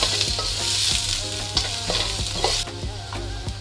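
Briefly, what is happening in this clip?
Chopped garlic and sliced onions sizzling in hot oil in a nonstick wok, stirred with a utensil that clicks and scrapes against the pan.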